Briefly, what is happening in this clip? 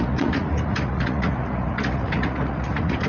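Hens pecking and scratching, making scattered, irregular sharp taps and clicks over a steady low rumble.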